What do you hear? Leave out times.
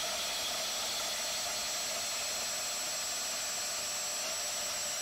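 DeWalt 20V Max cordless band saw cutting through four-inch steel pipe: a steady, fairly faint hiss with a thin high whine from the blade in the steel.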